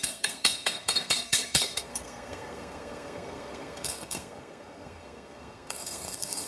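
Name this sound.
arc welder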